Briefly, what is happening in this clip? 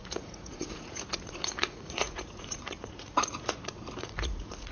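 Close-miked mouth chewing of food.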